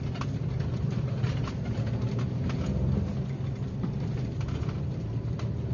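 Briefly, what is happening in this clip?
A car driving, with a steady low rumble of engine and road noise heard from inside the cabin.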